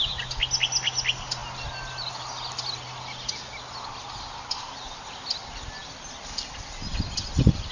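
Wild birds calling in open country: a quick run of descending chirps at the start, then scattered chirps and short high trills. Low rumbling gusts of wind buffet the microphone in the last couple of seconds.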